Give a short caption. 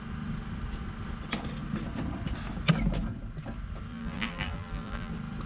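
Sheep handling crate clanking and knocking as a sheep is run in and squeezed.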